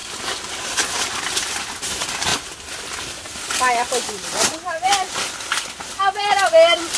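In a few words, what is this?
voice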